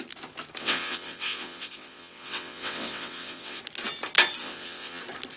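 Burning charcoal being raked in the steel fire basket of an Asado grill: a metal tool scraping and knocking against the basket bars while lumps of charcoal rattle and drop through onto the ember bed. Irregular clicks and scrapes, with sharper knocks about a second in and again about four and a half seconds in.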